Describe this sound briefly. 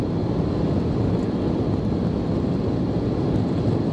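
Cabin noise inside an Embraer 170 moving along the runway: a loud, steady rumble from its two CF34 turbofan engines and the rolling airframe, with a faint steady high whine.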